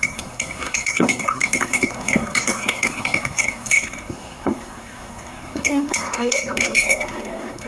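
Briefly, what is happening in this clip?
A metal spoon stirring in a glass mug: rapid clinking against the glass with a bright ringing tone, in several spells separated by short pauses.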